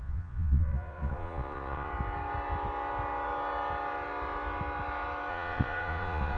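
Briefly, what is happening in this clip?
A 3D-printed replica of a Nathan Airchime P5 five-chime train horn, run on air at 120 psi, sounding its chord in long blasts.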